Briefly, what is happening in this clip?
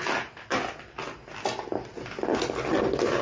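Handling noise: a round lidded food box being gripped and shifted on a cardboard gift box, with scattered light taps, scrapes and rustles at an uneven pace.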